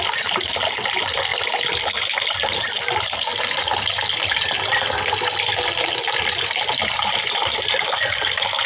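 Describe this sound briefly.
Tap water running in a thin stream into a blue plastic bucket, splashing steadily.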